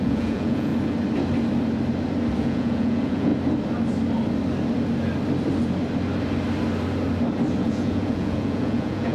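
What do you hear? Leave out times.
Diesel railcar running along the track, heard from inside the cab.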